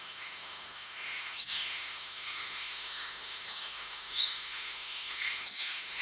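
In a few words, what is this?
bird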